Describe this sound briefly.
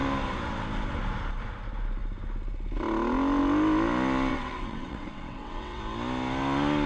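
Dirt bike engine revving while riding, its pitch climbing and dropping back again and again as the throttle is opened and closed.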